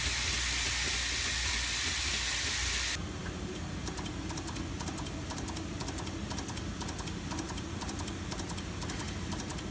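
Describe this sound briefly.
Blind rivet assembly machines running.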